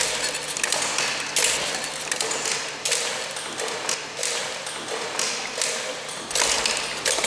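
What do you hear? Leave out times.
Wooden kinetic-sculpture mechanisms clattering with dense, irregular clicks, taps and knocks of wooden parts and strings.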